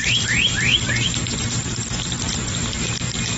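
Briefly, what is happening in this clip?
Two nine-banded armadillos chewing on a fig: faint wet clicks and smacks throughout.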